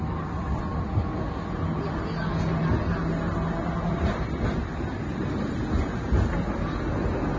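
Hong Kong double-deck "ding ding" tram running along its tracks, heard on board: a steady rumble and rattle of the car in motion, with a low hum between about one and a half and three and a half seconds in.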